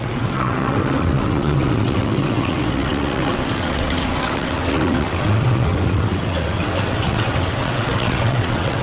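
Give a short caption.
Rain-like rushing ambience over a steady low hum, from a dark ride's show soundtrack of nature effects.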